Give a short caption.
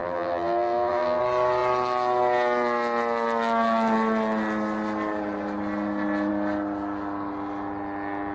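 Hangar 9 Extra-300X radio-controlled aerobatic plane with a GP-123 engine flying, its engine and propeller heard as one steady pitched note.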